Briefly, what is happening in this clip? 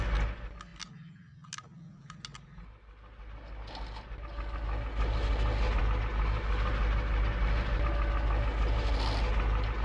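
Steady heavy truck-engine rumble, as played for a remote-control toy dump truck.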